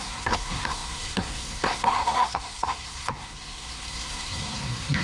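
Chopped garlic sizzling in melted margarine in a frying pan, with a utensil clicking and scraping against the pan as it is stirred during the first three seconds. After that there is only steady sizzling as the garlic browns.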